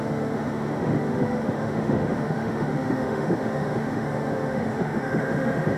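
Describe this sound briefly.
Quad (ATV) engine picking up speed.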